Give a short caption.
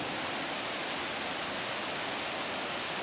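River in full flood, muddy water churning through rapids: a loud, steady roar of rushing water.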